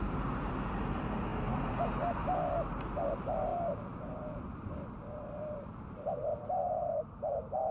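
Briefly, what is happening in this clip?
Spotted dove cooing: runs of short, repeated coos in several phrases with brief pauses between.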